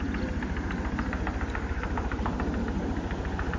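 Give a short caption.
Bell 206 JetRanger helicopter flying low, its two-bladed main rotor beating rapidly over the turbine engine's steady running.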